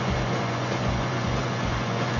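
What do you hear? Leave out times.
Electric countertop blender running at speed, blending milk, ice and banana into a milkshake: a loud steady whirr over a low motor hum.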